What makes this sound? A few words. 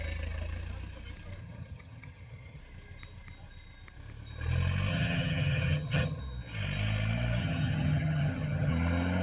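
4x4 engine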